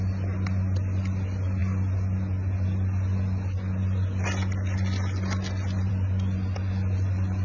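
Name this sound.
hum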